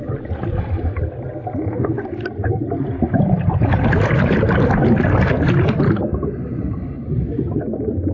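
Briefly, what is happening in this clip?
Scuba diver breathing through a regulator, heard underwater through the camera housing.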